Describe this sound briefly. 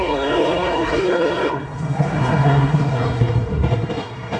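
EMD diesel locomotive passing through at about 130 km/h, sounding its multi-tone horn in three blasts over the engine's rumble.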